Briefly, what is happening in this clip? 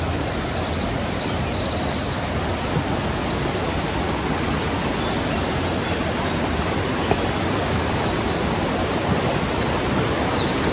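Steady rush of a rocky mountain stream.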